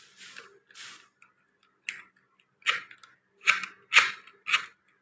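Plastic Beyblade parts being handled: a string of about seven short clicks and rustles at uneven intervals.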